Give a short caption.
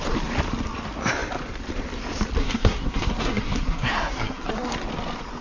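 A mountain bike riding fast down a rough dirt trail. Tyres run over the dirt and the chain, suspension and frame give a continuous irregular clatter over roots and bumps, with wind rushing on the microphone.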